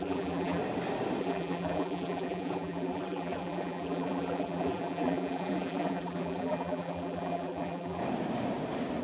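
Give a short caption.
R68A subway train accelerating out of an underground station, its cars rolling past close by.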